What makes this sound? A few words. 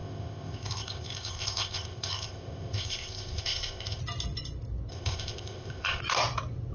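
slime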